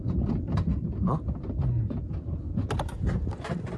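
Spinning reel being cranked, with a run of irregular mechanical clicks from the reel, as a hooked flounder is reeled up on a bent rod.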